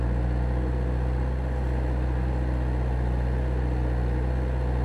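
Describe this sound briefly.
Excavator engine idling: a steady, deep, even hum that holds the same pitch and level throughout.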